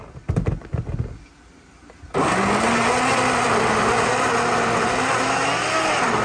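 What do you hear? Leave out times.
Countertop blender grinding sweet pepper, hot pepper and onion into a puree.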